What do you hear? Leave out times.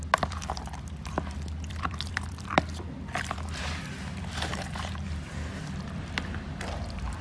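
Raw chicken feet being mixed by hand in a plastic bowl with a wet, sticky coating: irregular squishing and clicking.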